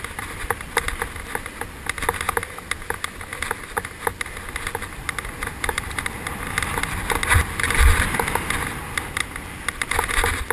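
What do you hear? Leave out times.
Mountain bike rolling fast down a dirt trail, heard from a camera on the rider: a steady rumble of tyres on dirt and wind on the microphone, with the bike and camera mount rattling and knocking over bumps.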